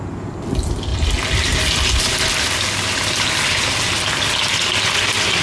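Chunks of raw pork sizzling and crackling as they drop into hot olive oil in a frying pan, starting about half a second in and going on steadily, with a few low thuds from the pieces landing early on.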